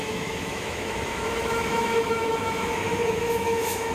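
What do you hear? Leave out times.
Electric multiple unit (EMU) local train accelerating, its traction motors whining in several tones that rise steadily in pitch over the loud rumble of wheels on rail.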